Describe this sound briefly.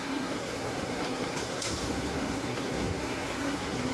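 Hydraulic hoist pump running steadily while a telescopic cylinder raises a dump trailer body.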